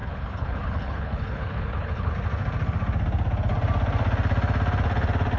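A vehicle engine running close by, growing louder about halfway through and easing slightly near the end.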